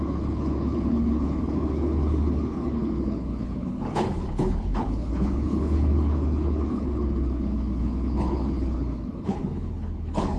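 Garbage truck running with a steady low rumble as its mechanical arm lifts and tips a wheelie bin. Several sharp clanks and knocks start about three and a half seconds in.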